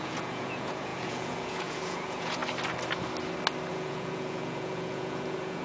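John Deere X724 garden tractor's engine running steadily at idle, a constant low hum, with a few light clicks about two and a half to three and a half seconds in.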